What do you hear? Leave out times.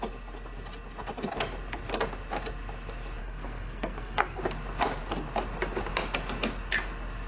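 Scattered light clicks and knocks of plastic trim and small parts being handled and pulled at a car's front fender, over a steady low hum.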